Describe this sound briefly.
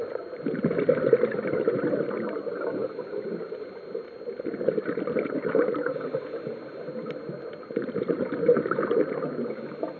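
Scuba diver's regulator breathing underwater.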